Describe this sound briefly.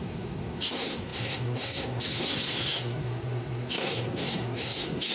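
Small wheeled robot's gear motors whirring in three short bursts, stopping and starting as the robot drives and pauses to pick its way across the floor.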